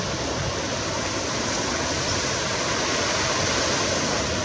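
Ocean surf washing on the beach as a steady, even rush.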